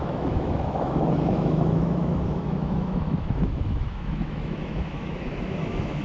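Wind buffeting the microphone of a handlebar-mounted action camera on a moving bicycle, a steady rough rumble, with road traffic going by.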